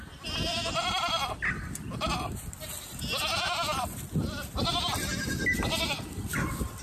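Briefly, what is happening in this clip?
Goat kids bleating again and again: a dozen or so high calls of differing pitch, some with a quavering tremble.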